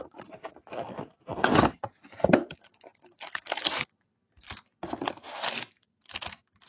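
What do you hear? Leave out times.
Cardboard and foil handling noises, a string of short separate rustles and scrapes, as a Panini Prizm hobby box is opened and its foil card packs are pulled out.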